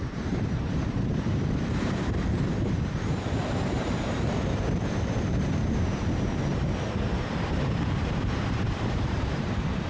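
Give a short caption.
Steady wind rumble on a pole-mounted action camera outside a 2015 Subaru Legacy, over the car's road and tyre noise as it drives.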